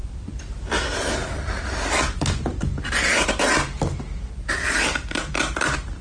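Freshly sharpened knife slicing through a strip of leather in a cut test of its edge: several scraping, rasping cutting strokes with small clicks, then a sharp knock near the end.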